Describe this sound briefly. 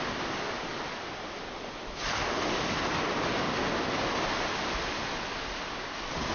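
Ocean surf breaking on a beach.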